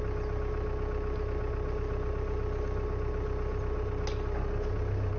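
Simulated vehicle engine idling steadily, with a fine rapid low pulse and a steady tone over it. A faint click comes about four seconds in.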